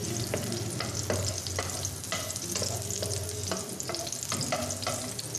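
Garlic cloves sizzling in hot oil in a metal wok while a spoon stirs them, knocking against the pan about twice a second.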